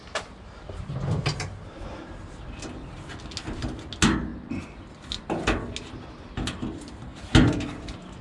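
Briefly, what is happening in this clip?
Irregular clicks, knocks and clatter of hand tools being handled and worked, with several sharper knocks among them.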